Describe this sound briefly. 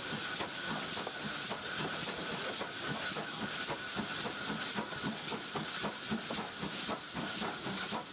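GWR 52xx-class 2-8-0 tank steam locomotive heard from the cab side.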